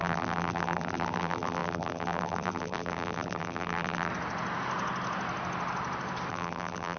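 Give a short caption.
Steady road-traffic noise from cars on the adjacent road, mixed with wind rushing over the microphone of a moving bicycle.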